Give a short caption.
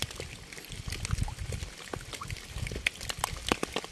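Rain falling: a steady hiss with many irregular, close drops ticking onto a surface.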